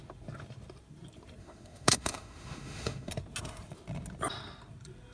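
Small plastic clicks and scrapes as a mini blade fuse is pulled from a car's fuse box, with one sharp click about one and a half seconds in.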